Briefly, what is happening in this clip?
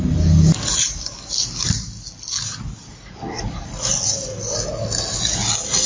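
Masking tape being peeled off a freshly painted metal frame, giving irregular crackling rips and rubbing as gloved hands pull it away.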